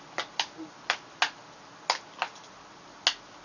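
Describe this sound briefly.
Sharp clicks and taps as an iPhone 12 Pro Max is handled and turned in the hand, about nine in all, irregularly spaced and some in quick pairs.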